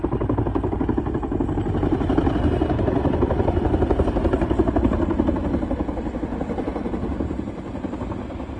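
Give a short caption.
Firefighting helicopter hovering low, its rotor beating in a rapid, steady chop.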